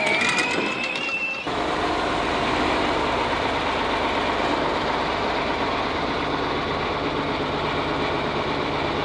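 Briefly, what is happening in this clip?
John Deere loader tractor's engine running at a steady idle, rising and falling a few times in the later part as it works. It opens with the brief whine of a child's electric ride-on toy tractor pulling away.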